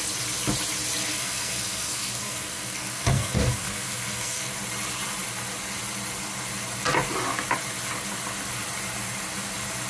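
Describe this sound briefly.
Kitchen faucet running steadily into a stainless steel sink and a glass bowl, with a few brief splashes as wheat-gluten dough is squeezed in the water to wash out its starch.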